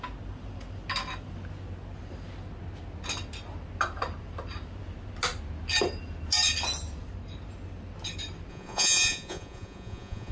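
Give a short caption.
Metal tools and small engine parts clinking and clicking as they are handled, in scattered separate strikes.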